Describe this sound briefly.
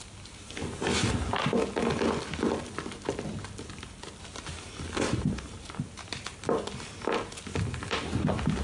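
Hands crushing and crumbling lumps of reformed gym chalk.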